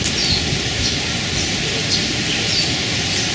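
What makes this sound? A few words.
bird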